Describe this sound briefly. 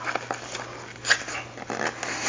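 Packaging crinkling and rustling, with many small irregular clicks and taps, as a box of PSA-graded card slabs is unpacked by hand. A faint steady low hum runs underneath.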